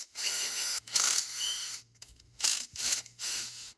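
Cordless power tool with a 13 mm socket running in about five short bursts with a whine, spinning out the ignition coil mounting bolts.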